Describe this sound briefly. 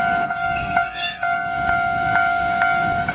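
Railway level-crossing warning bell ringing steadily over the sound of an electric train running past.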